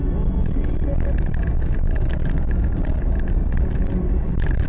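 A car's driving noise at a steady cruising speed: a loud, steady low rumble of engine and road noise, with scattered light clicks.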